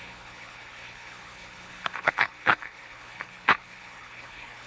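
Steady hiss and low hum of the Apollo 10 air-to-ground radio link. A quick run of about eight sharp clicks and crackles breaks it over a second and a half, starting a little over one and a half seconds in.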